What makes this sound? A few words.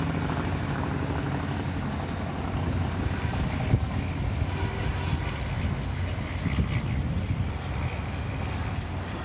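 truck engine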